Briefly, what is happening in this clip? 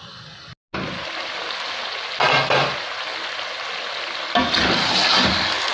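Potatoes and fennel sizzling in oil in a pot, with a few loud knocks.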